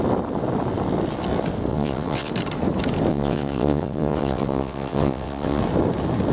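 Yamaha Mate moped's engine running steadily while riding, mixed with wind buffeting the microphone and a few short knocks and rattles.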